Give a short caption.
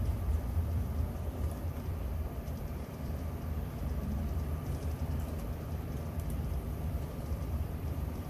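Scania K360 coach under way, heard from inside the driver's cab: a steady low rumble from its 13-litre DC13 inline-six turbo-diesel mixed with road noise.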